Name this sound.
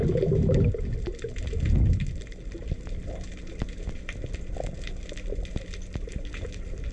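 underwater water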